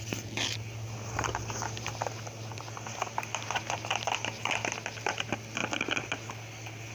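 Handling noise from a phone camera being moved about close up: irregular clicks and rustles, sparse at first and crowding together in the second half, ending in a sharp knock, over a steady low hum.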